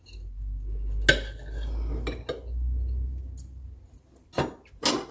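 Serrated bread knife sawing through a soft pineapple cake on a ceramic platter: a low, even rasp with a few light clinks of the blade against the plate. Near the end come two sharp knocks, the loudest sounds here, as the knife is put down.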